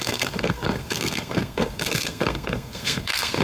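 Gumboot dancers slapping and stamping their rubber boots together, many sharp slaps and stamps in a quick, uneven rhythm.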